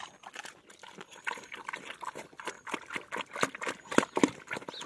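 A pig eating noisily from a feed bowl: fast, irregular chomping and smacking of its mouth.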